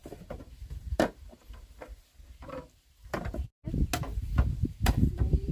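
Irregular knocks and taps, then a denser run of low thuds and knocks after a brief cut about three and a half seconds in.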